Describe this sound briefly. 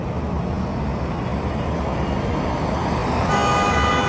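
Road traffic on a wet road.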